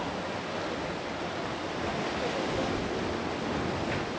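Steady wash of sea surf and wind, with no sudden sounds.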